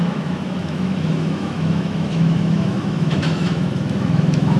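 An engine running with a steady low hum and a fast flutter, growing louder near the end, with a few faint clicks over it.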